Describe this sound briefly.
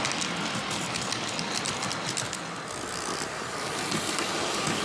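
Model train of coal hopper wagons rolling past close by, the wheels clicking rapidly over the rail joints with a steady rolling hiss.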